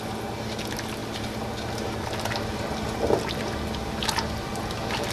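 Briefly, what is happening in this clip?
Wooden spoon stirring a pot of thick chicken noodle soup: soft wet sloshing with a few light knocks of the spoon against the pot.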